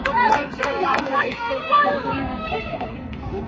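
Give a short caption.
Players and onlookers shouting and calling across an outdoor football pitch, several voices at once.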